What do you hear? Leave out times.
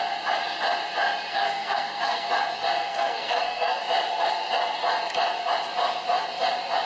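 O-scale model steam train running past.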